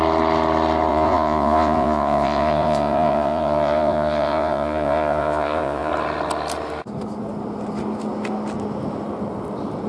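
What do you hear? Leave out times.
Single-engine piston propeller plane (high-wing Cessna type) climbing out after takeoff. Its engine and propeller drone grows louder and falls in pitch as it passes overhead.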